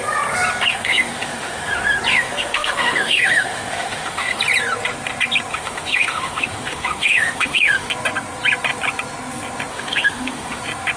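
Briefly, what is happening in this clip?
Budgerigars chattering: rapid clusters of short chirps, many of them quick downward sweeps, coming on and off.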